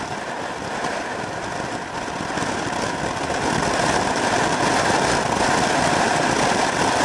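Motor scooter running at road speed, with wind rushing over a camera at the rider's head. The rush grows louder about three and a half seconds in.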